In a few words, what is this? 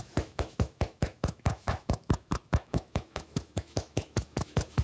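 head massage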